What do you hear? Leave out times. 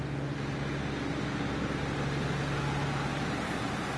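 A multi-car train of KiHa 40/48 diesel railcars pulling out under power.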